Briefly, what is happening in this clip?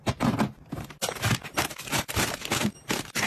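Packaged ice cream and clear plastic storage bins being handled and set onto freezer shelves.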